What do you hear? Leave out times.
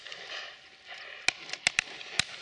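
Shotguns firing at driven gamebirds: a rapid, irregular run of about fifteen to twenty shots, some sharp and close, others fainter and distant, from several guns along the line.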